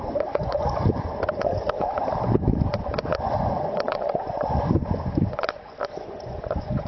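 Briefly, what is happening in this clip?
Muffled underwater water noise picked up by a waterproof compact camera while it is submerged: a steady rushing wash with low rumbling surges and scattered clicks.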